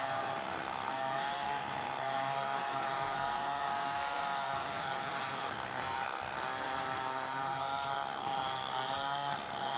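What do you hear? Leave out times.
A large two-stroke chainsaw running at high revs, bucking a mahogany log, its pitch wavering as the chain bites and frees.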